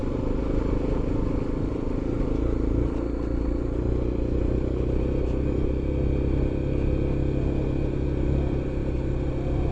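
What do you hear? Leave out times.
BMW F700GS parallel-twin motorcycle engine running steadily under way, with wind and road noise.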